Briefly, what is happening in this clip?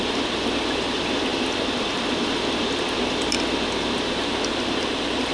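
Homemade fog tornado machine running with a steady whooshing hum.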